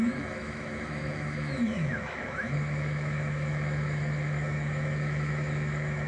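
Anycubic Photon Mono 2 resin printer's Z-axis stepper motor whining as it drives the build plate. The pitch glides up and down several times in the first three seconds as the motor speeds up and slows down, then holds one steady tone.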